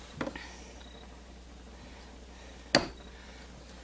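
Soap loaf being handled in an acrylic soap cutter: a faint short knock under half a second in and one sharp click about three seconds in, over a steady low hum.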